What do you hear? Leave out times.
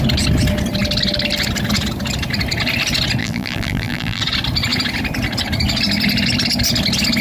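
A flock of budgerigars (parakeets) chattering and chirping continuously close to the microphone, with squawks mixed into the chatter.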